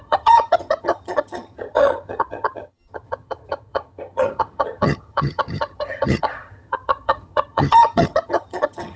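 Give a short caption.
Chickens clucking in quick runs of short, stacked clucks and calls.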